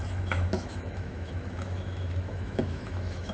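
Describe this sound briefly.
Steel ladle stirring thick milk and custard apple pulp in a stainless steel pot, with a few short taps and scrapes of metal on metal against the pot's sides, over a low steady hum.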